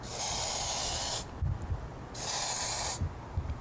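Aerosol can of wasp spray hissing in two bursts, the first just over a second long and the second a little shorter, aimed at a wasp nest. There is a brief low knock between the two bursts.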